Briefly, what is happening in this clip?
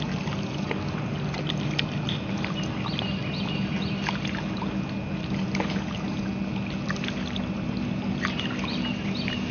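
Waterside ambience: a steady low hum.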